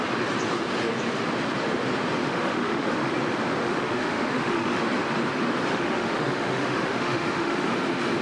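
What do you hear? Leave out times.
Container freight train passing through close by: the steady, loud noise of its wagons' wheels running over the rails, holding at an even level throughout.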